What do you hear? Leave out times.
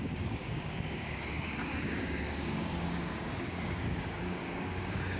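Busy night-time street ambience: road traffic and people talking, over a steady low rumble.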